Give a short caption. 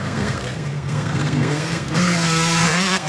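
Several vintage twinshock motocross bikes racing past, their engines revving up and down through the gears and corners.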